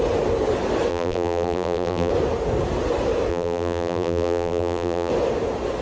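Long Island Rail Road electric multiple-unit train running past along the platform: a steady rumble of wheels on rails.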